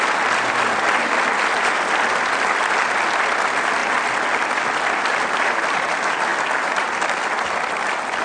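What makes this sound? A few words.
audience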